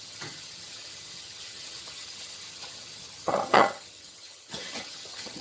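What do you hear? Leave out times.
Chopped tomatoes and onions frying in oil in a pan, a steady sizzle, as a spoon stirs them.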